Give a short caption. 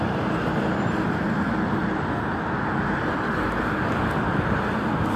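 Steady city street and traffic noise: a dense, even rumble and hiss of vehicles with no single distinct event.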